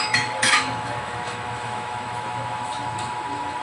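Spoons and forks clinking against ceramic dinner plates as people eat: a few quick clinks in the first second, then softer scraping, over a steady faint hum.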